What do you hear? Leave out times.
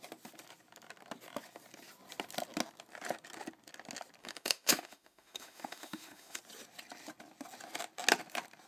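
Toy packaging, a cardboard box and a clear plastic tray, being opened by hand: irregular tearing, crinkling and sharp clicks.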